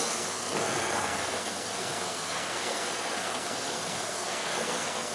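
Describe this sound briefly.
Wellco CV16 1000-watt tub vacuum cleaner running at full suction with a steady high whine, its floor nozzle pushed back and forth over carpet as it sucks up paper scraps and dust.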